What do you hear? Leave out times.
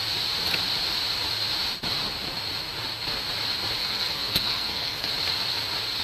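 Steady hiss of microphone and room noise with no speech.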